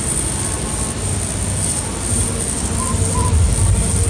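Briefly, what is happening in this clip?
A continuous high-pitched insect trill, like a cricket chorus.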